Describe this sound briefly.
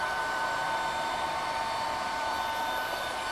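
Heat gun running steadily, a fan whine with two steady tones over a rushing hiss, used to heat vinyl wrap film into a fuel-door recess.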